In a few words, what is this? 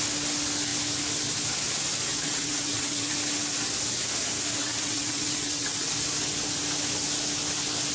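spray gun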